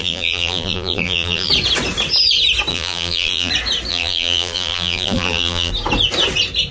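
Young chicks peeping over and over, a quick stream of short high chirps overlapping. A few soft knocks and rustles come from a chick being handled.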